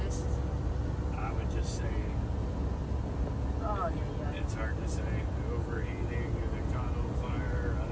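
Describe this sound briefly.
Steady engine and road rumble inside the cab of a vehicle driving at highway speed, with brief bits of low voice heard over it.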